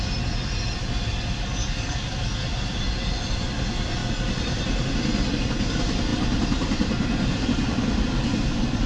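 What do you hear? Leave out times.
Steady hum and noise inside a stationary car's cabin, heaviest in the low end, with no sudden sounds.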